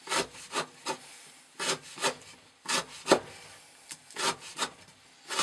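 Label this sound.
knife cutting wood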